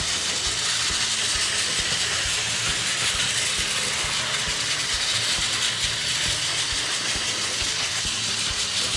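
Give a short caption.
Two battery-powered Plarail toy trains running at low speed on plastic track: a steady whir of small motors and plastic gears with the wheels rattling along the rails.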